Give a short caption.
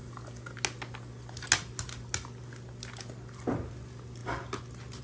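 German shorthaired pointer chewing and crunching a treat: irregular sharp crunches and clicks.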